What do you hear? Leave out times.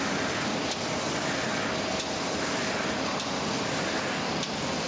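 Octans 126WS paper machine running: a steady mechanical hiss and hum with a sharp click repeating at an even pace.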